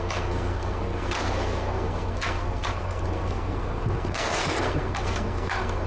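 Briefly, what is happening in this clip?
Concrete work beside a running engine.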